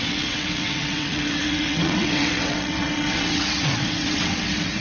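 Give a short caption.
Hydraulic CNC press brake (100-ton) running.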